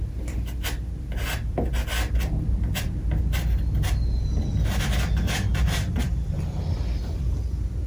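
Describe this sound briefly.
A soft pastel stick dragged on its side across paper in short, irregular strokes, a dry scratchy rubbing.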